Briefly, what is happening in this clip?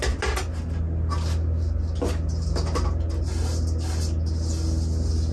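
Damp potting mix rustling and scraping as it is packed and poured into small plastic plant pots from a metal mixing bowl.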